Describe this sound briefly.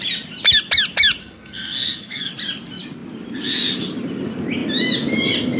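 Bird chirping and squawking in quick series of short, high calls throughout, with a few sharp clicks.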